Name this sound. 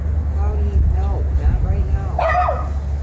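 dog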